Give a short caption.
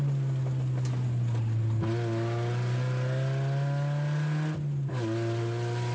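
Engine of an off-road 4x4 heard from inside the cabin, driven hard on a dirt track: the note climbs in pitch as it accelerates and drops back at each gear change, several times over.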